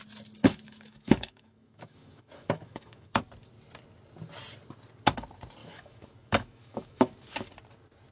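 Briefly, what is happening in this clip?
Sketchbooks, drawing pads and paper rolls being set down and stacked on a wooden desk.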